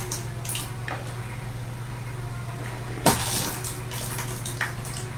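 A man vomiting after swallowing Carolina Reaper hot sauce: a few short, separate sounds, the loudest about halfway through, over a steady low electrical hum.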